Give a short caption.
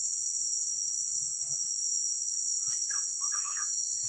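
Forest insects keeping up a steady high-pitched drone.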